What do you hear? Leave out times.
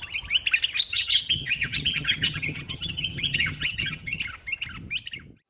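Bulbuls calling and scolding in rapid, dense chattering phrases at a caged decoy, the decoy bird answering the wild one without pause.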